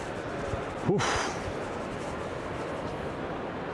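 Steady background noise of a large, busy indoor exhibition hall, with visitors' crowd murmur.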